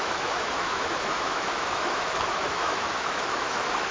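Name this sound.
creek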